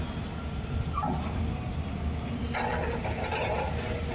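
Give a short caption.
Diesel engines of Hyundai crawler excavators running steadily under digging load, a continuous low hum.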